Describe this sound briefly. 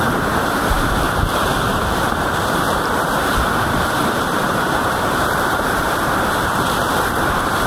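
Whitewater rapids rushing and splashing loudly and steadily around a kayak running down a continuous, rocky river.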